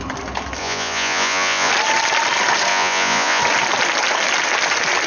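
Audience applauding steadily at the close of a stage performance.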